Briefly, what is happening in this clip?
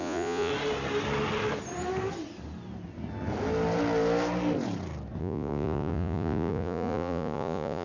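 Drag racing car engines revving hard, the pitch climbing and falling several times.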